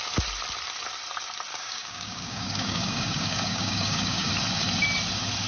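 Frozen green peas and garlic sizzling in hot oil in a small pan, a steady hiss. A little over one and a half seconds in, a steady low hum comes in under it and stays.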